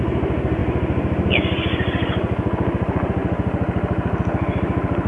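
Small motorbike engine idling steadily with an even, fast beat, the bike standing still.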